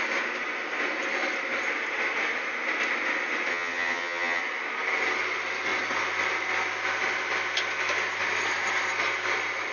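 Tractor engine running steadily under load while pulling a disc, heard from inside the cab, with a sharp click about seven and a half seconds in.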